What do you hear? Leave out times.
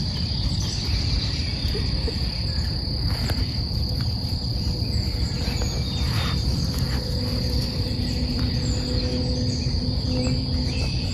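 Outdoor summer ambience: a steady, high-pitched drone of insects such as crickets over a low rumbling background noise.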